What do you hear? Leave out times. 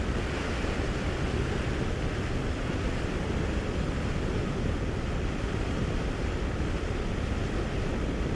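Steady wind buffeting the microphone over the running engine and tyre noise of a BMW R1200RS boxer-twin motorcycle cruising at constant speed on a chip-seal road.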